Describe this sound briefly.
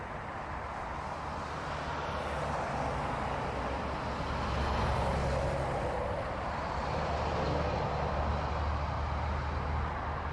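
Fast traffic on a dual carriageway: lorries and cars passing one after another, tyre and engine noise swelling and fading as each goes by, over a low diesel engine hum.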